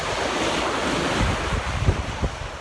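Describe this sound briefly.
Small waves breaking and washing up a sandy shore in a strong wind.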